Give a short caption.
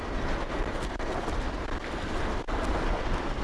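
Steady wind noise rushing over the microphone of a riding motorcycle, with the low hum of its engine underneath.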